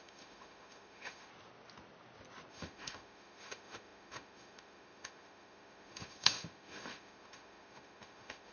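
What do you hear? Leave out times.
Irregular clicks and snaps of plastic clips and a pry tool as a laptop's case is prised apart along its seam.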